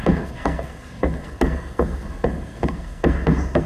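Chalk tapping and scraping on a blackboard as words are written: a run of sharp, irregular clicks, about two to three a second.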